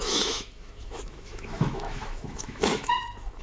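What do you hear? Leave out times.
Close-miked person biting into and chewing a thick sausage, with many wet mouth clicks and smacks.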